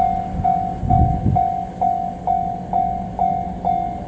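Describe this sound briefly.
Japanese level-crossing alarm dinging over and over at a steady pace.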